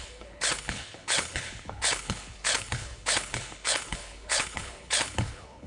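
EMG Sharps Bros Jack airsoft electric rifle firing single shots at a steady pace, about eight sharp shots roughly two-thirds of a second apart.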